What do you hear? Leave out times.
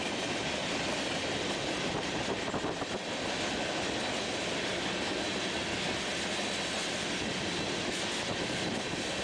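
A long freight train's cars, covered hoppers and tank cars, rolling steadily past: the continuous noise of steel wheels running on the rails.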